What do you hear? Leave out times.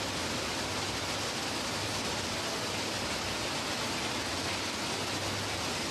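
Heavy rain falling steadily on foliage and roofs, with rainwater pouring off a roof edge.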